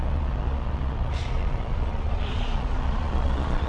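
Diesel semi truck running steadily at idle, with a short burst of air hiss about one and a half seconds in: the air brakes being released before backing.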